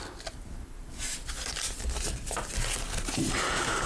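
Paper rustling and crinkling as a folded instruction leaflet is handled and folded, a string of short crackles starting about a second in.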